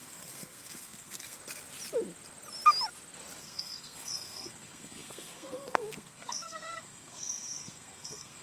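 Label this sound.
puppy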